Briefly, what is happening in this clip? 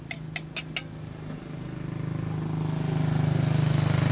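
Metal tongs and a steel spatula clinking against each other and the metal counter.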